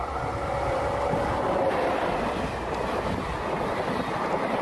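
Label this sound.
train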